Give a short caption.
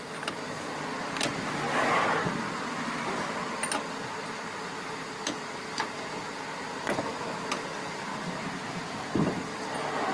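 A handful of sharp, irregular metal clicks and clinks from a socket and long breaker bar on a Honda Civic's rear hub axle nut as it is tightened onto a new wheel bearing.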